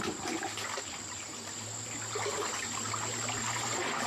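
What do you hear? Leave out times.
Water splashing and trickling as hands grope through a shallow, muddy stream pool for fish, with a few sharper splashes or knocks and a steady high-pitched tone above the water noise.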